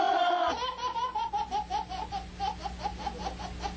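A baby laughing hard: a long, unbroken run of quick, high-pitched 'ha' sounds, several a second, starting just under a second in after another voice cuts off abruptly.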